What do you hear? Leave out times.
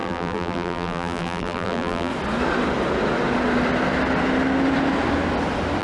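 Steady urban traffic noise.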